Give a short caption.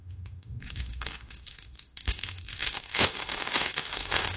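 Clear plastic wrapping crinkling as hands handle and unwrap a squishy toy ball. A few scattered crackles come first.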